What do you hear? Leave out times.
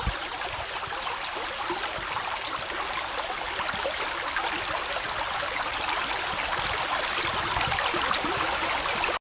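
Rushing river water over rocks.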